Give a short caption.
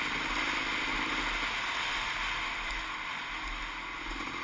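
Kawasaki KX500 two-stroke dirt bike engine running under way on a trail, its pitch rising and falling with the throttle, with a few sharp knocks along the way.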